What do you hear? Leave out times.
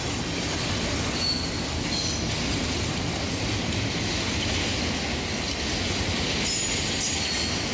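BNSF double-stack intermodal container train rolling past: a steady rumble of wheels on rail, with short high wheel squeals now and then and a few sharp clanks.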